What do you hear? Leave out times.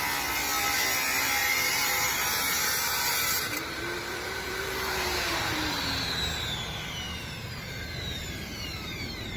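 Handheld angle grinder with an abrasive cut-off disc cutting through steel rebar, a loud high-pitched grinding screech in three long cuts.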